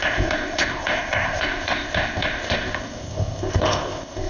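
Chef's knife slicing a carrot into rounds on a wooden cutting board: quick, even knocks of the blade on the board, about four a second. They stop a little under three seconds in, followed by one single louder knock near the end.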